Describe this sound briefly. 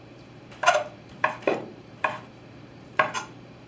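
A knife chopping roasted turkey on a counter.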